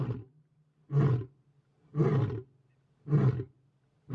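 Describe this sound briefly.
Male lion roaring: one long roar.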